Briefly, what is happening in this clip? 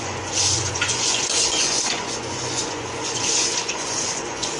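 Metal ladle scraping and stirring dry vermicelli around a metal kadai as the vermicelli is roasted in a little oil, making repeated irregular scrapes and clinks.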